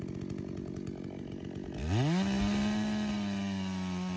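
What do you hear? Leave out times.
Stihl 034 Super single-cylinder two-stroke chainsaw, freshly fitted with new piston rings that are being run in.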